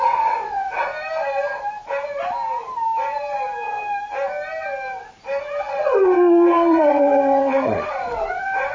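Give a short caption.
A husky–German shepherd mix howling along with recorded dogs howling, several voices at different pitches overlapping in long howls that mostly slide downward in pitch, broken by short pauses.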